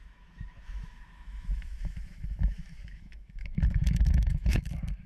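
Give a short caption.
Skis running through deep, cut-up snow with wind rumbling on the action camera's microphone.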